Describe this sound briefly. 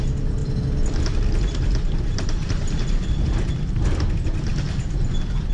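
Inside a city bus on the move: a steady low engine and drivetrain rumble with interior panels and fittings rattling and clicking throughout.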